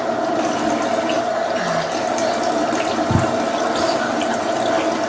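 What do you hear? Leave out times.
Bathroom sink tap running into the basin while water is splashed onto a face by hand.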